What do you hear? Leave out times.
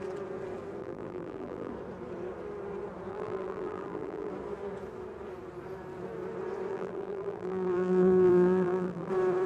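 A swarm of bees buzzing.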